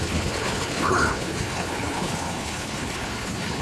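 Outdoor pool ambience: a steady hiss with the distant voices of people swimming, and one brief high-pitched voice call about half a second in.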